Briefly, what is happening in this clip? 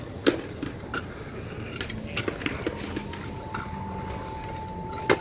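A kick scooter riding a concrete skatepark: scattered sharp clicks and clacks of its wheels and deck on the concrete.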